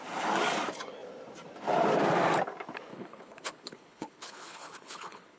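Handling noise from the metal chassis of a tube television as the high-voltage box is pushed and tugged: two scraping, rubbing bursts in the first three seconds, the second the louder, then faint rustling and a few light clicks.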